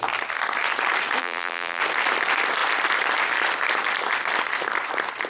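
Audience applauding: many hands clapping together, dying away just before the end.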